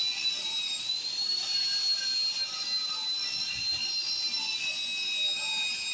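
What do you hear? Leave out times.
Angle grinder fitted with a wire brush wheel, scrubbing rust off a steel pipe: a steady, high-pitched whine whose pitch wavers slightly as the wheel bears on the metal.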